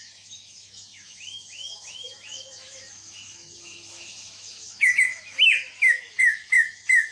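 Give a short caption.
Greater green leafbird (cucak ijo) singing.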